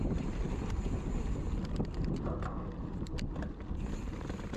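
Mountain bike rolling over a dirt singletrack: wind rushing over the camera microphone with the rumble of tyres on the trail, and a quick run of sharp clicks and rattles from the bike about two to three and a half seconds in.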